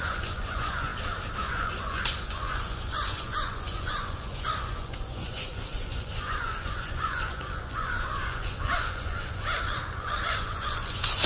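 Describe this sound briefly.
Crows cawing over and over throughout.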